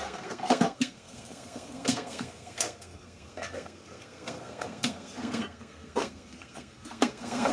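Steel toolbox drawers on their slides being pushed shut and pulled open, with scattered clicks and knocks, and a longer sliding run about seven and a half seconds in as a drawer of plastic tool cases is pulled out.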